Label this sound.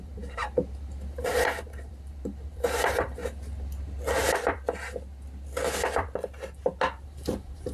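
kitchen knife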